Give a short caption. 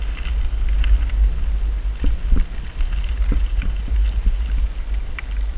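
Wind rumbling on an action camera's microphone while riding a mountain bike over a rocky dirt singletrack.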